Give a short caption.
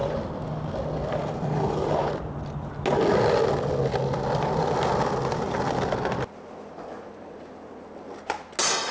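Skateboard wheels rolling.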